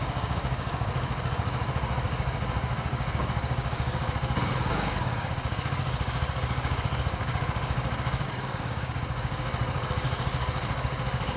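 BMW G 310 GS single-cylinder engine idling steadily, its revs settled between 1,000 and 2,000 rpm after a cold-start warm-up and running smoothly. The sound swells briefly about four and a half seconds in.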